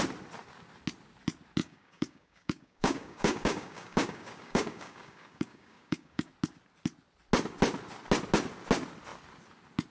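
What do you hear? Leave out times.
El Gato Fiesta Grande fireworks firing: a rapid string of sharp shots and bangs, each trailing off. They come in volleys of several shots.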